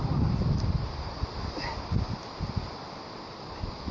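Wind buffeting the microphone and rustling through tree foliage, heaviest in the first second. A few light knocks follow as hands and feet meet branches during a tree climb.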